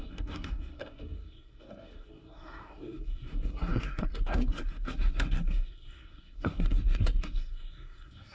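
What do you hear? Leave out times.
Chickens clucking and a rooster crowing, with a few heavy knife thuds on a cutting board as a fish is cut into pieces.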